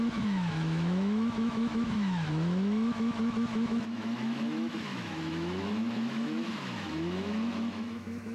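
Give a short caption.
The engines of a twin-engine Honda Civic rev up and down over and over, holding at high revs for a moment at the top of each rise. Under them runs the noise of the car's plastic drum-sleeved wheels sliding.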